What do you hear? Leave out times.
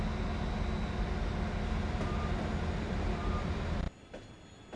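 Station platform ambience dominated by the steady low rumble of a regional diesel multiple unit's engine.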